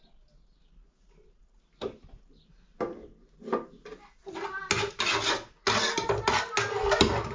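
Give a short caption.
Metal ladle clinking and scraping against a steel cooking pot, with pots being set down and shifted, in a series of short clanks.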